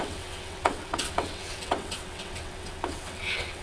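Stylus tapping and scratching on a touchscreen while handwriting numbers: a string of irregular clicks, about two a second, with a short scratch near the end.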